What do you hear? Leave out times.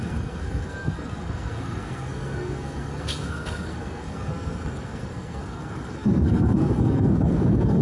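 Thunder rumbling.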